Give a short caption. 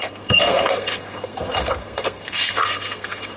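Scotch Advanced Tape Glider (ATG tape gun) laying double-sided adhesive tape onto chipboard in about five short strokes, each a quick mechanical whir with scattered clicks.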